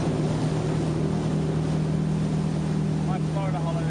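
Nautique ski boat's inboard engine running at a steady towing speed, with the wash of its wake and wind on the microphone.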